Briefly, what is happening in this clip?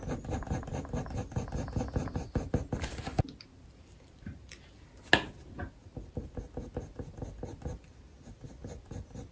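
Faber-Castell Polychromos coloured pencil scratching across hot-press watercolour paper in rapid short strokes, laying in dog fur.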